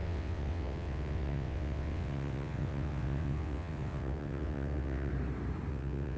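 City street traffic: a steady rumble of vehicle engines passing close by, with a deeper engine hum swelling about two and a half seconds in.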